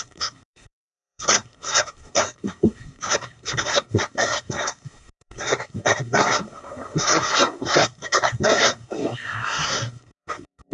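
Sharpie felt-tip marker writing on a sheet of paper: faint, short strokes in clusters with brief pauses between words.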